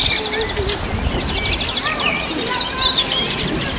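Several songbirds singing at once, with short chirps, slurred whistles and fast trills of rapidly repeated notes, over a low, steady rumble of outdoor background noise.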